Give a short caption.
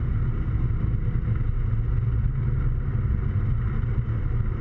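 Toyota 86 / Scion FR-S heard from inside the cabin at track speed: a steady, heavy low rumble of wind and road noise, with the car's 2.0-litre flat-four engine running underneath.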